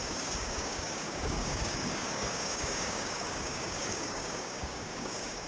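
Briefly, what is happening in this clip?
Whitewater rapids rushing close around a kayak in a steady, loud wash of churning water. Irregular splashes and knocks from paddle strokes come through it.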